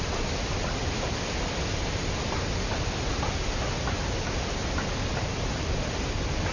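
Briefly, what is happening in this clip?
Steady, loud rush of a river running over rocky rapids.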